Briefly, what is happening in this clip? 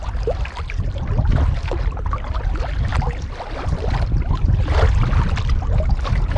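Kayak paddle strokes splashing and dripping in the water.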